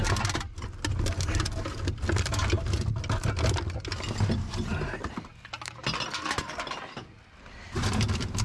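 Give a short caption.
Rubbish being rummaged by hand in a dumpster: plastic bottles crinkling and cardboard, cans and packaging rustling and knocking in a dense, irregular run of clicks and scrapes, over a steady low rumble.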